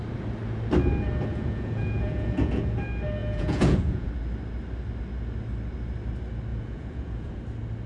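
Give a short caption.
Inside a motor car of a JR East E531-series electric train with a steady low hum while standing.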